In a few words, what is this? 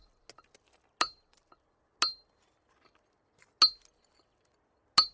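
hammer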